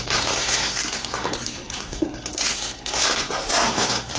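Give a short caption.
2020 Bowman baseball trading cards being flipped and slid one at a time off a stack by hand, with a foil pack wrapper crinkling. The sound is soft and comes as a long run of irregular rustles and light card slaps.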